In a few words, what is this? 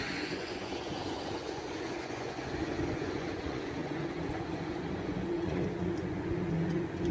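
tram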